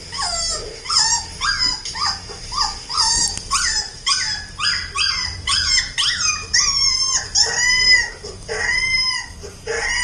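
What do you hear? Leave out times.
Husky puppy whining and yelping through a laptop's speaker.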